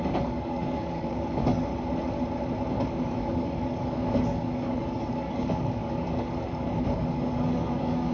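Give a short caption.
KiHa 120 diesel railcar running.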